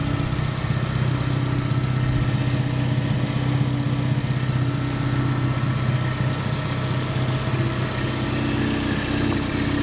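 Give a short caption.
Ford Focus ST's turbocharged engine idling steadily.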